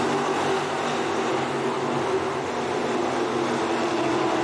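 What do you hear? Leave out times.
A pack of dirt-track stock cars racing at speed, several engines running hard together in a steady, loud mix.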